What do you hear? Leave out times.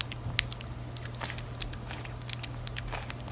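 Merle French bulldog puppy of weaning age eating soft, mushy puppy food from a hand: faint, irregular wet smacking and licking clicks.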